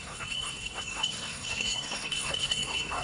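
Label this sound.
bell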